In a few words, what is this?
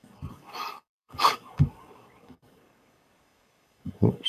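breathing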